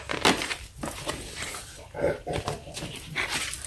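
Paper and plastic packaging rustling and crinkling in short, scattered bursts as small items are handled.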